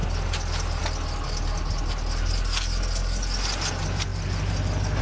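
Irregular footsteps crunching on gravel over a low steady hum.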